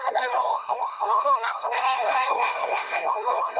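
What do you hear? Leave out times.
Fire engine siren sounding a fast yelp.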